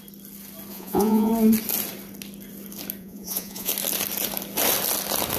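Packaged snack packets crinkling and rustling as they are handled, with more crinkling in the second half. A brief voice sound comes about half a second in, over a faint steady hum.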